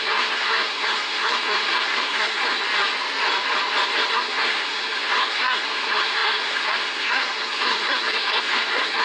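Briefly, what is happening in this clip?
Countertop blender running steadily, blending a liquid papaya and milk shake.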